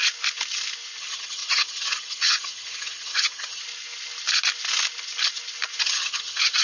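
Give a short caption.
Squeeze-handle cookie scoop scraping cookie dough out of a plastic bowl and dropping it onto a parchment-lined baking sheet: faint, irregular light scrapes, clicks and paper crinkles.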